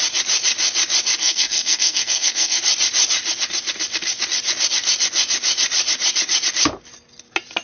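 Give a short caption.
Stiff scrub brush scrubbing a vintage pipe wrench's parts in a bucket of cleaning solution with rapid back-and-forth strokes, scraping off old grease and grime. The scrubbing comes in three long spells, with brief pauses of small knocks and splashes between them.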